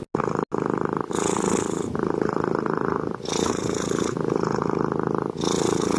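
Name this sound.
cat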